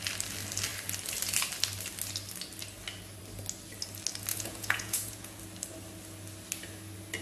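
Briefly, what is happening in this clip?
A batter-coated piece of chapati shallow-frying in oil on a flat tawa, sizzling.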